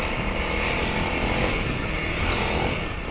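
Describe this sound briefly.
Honda CRF300L's single-cylinder engine running under way.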